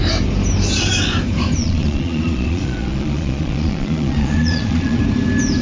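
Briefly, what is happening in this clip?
Steady low rumble of outdoor background noise.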